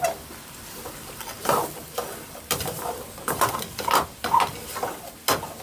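Metal ladle stirring thick curry in a stainless steel pan, scraping through the sauce with irregular sharp clinks against the pan. The loudest clinks come about four and five and a half seconds in.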